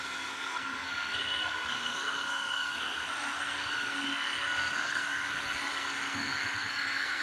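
Handheld electric belt sander running steadily with a whine, its sandpaper belt grinding across the face of a wooden board to smooth and clean it.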